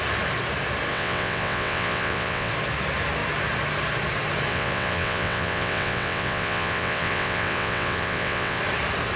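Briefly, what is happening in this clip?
Boeing 737's twin jet engines at taxi idle: a steady rush with a high whine over a low hum, growing slightly louder as the jet taxis in.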